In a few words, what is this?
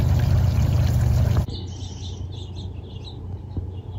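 birds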